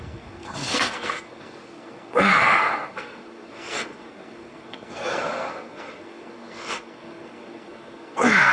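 A man breathing hard through a set of barbell curls, with a forceful breath roughly every second or two. Three louder exhalations, near the start, about two and a half seconds in and near the end, carry a short voiced grunt that drops in pitch.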